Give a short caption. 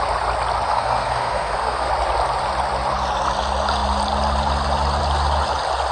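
Running water flowing steadily, an even rushing sound like a stream or small waterfall.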